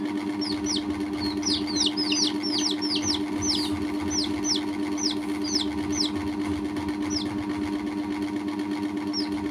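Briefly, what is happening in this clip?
Domestic chicks peeping in quick runs of short, high, falling chirps.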